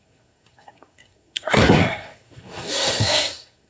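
A man coming up for air after a long swig from a plastic bottle: a short, loud voiced gasp about halfway through, then a long breathy exhale lasting about a second.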